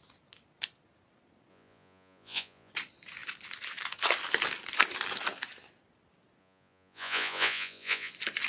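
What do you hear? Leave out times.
Clear plastic bag of diamond painting drill sachets crinkling and being torn open by hand. It comes in about four short, faint bursts of rustling, with a few small clicks between them.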